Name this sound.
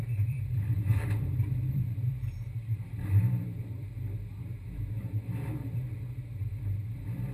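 car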